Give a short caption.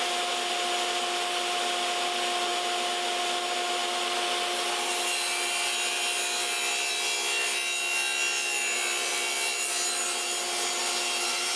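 Sliding table saw running with a steady whine, its blade rasping through thin wooden strips as they are pushed past it.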